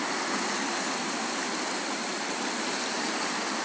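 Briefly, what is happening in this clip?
A fast river rushing over rocks and rapids, a steady, unbroken rush of white water.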